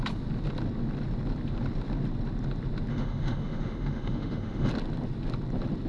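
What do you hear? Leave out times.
Car cabin noise while driving: a steady low rumble of engine and tyres.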